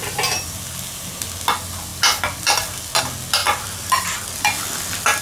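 Chopped onions being scraped out of a stainless steel bowl onto a hot steel fire plate: a faint steady sizzle under a run of sharp clicks, about two a second from about one and a half seconds in, as a spoon knocks and scrapes against the bowl.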